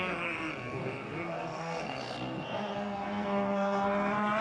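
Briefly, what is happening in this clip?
Engine of a radio-controlled racing boat running at high revs with a steady, buzzing whine.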